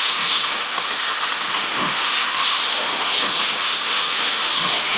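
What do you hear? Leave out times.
Steady outdoor bush ambience: a dense, high hiss of insects with fine crackling and scattered soft low knocks.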